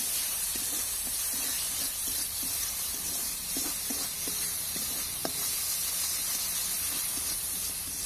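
A spice paste sizzling in hot mustard oil in a metal kadai, a steady hiss, while a spatula stirs and scrapes it with short strokes now and then. The masala is being fried down until its raw spice smell is gone.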